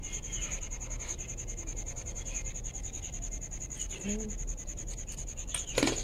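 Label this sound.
papad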